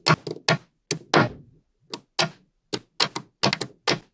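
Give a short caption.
Small magnetic balls clicking as they snap together one by one, in quick irregular clicks.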